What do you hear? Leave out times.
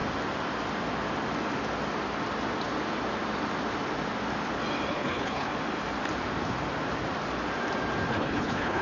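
Korail Suin Line electric multiple unit at the platform over a steady hiss.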